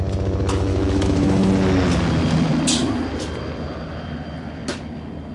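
A vehicle engine droning past, its pitch dropping about one and a half seconds in and then fading away, with a short click near the middle.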